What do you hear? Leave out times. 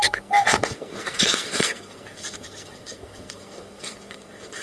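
Morepork (ruru) owl calling its two-note "more-pork" hoot.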